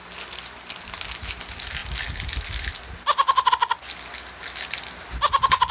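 A goat bleating twice, each a quavering call under a second long, about three seconds in and again near the end.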